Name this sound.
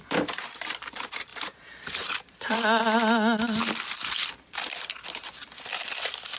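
paper bag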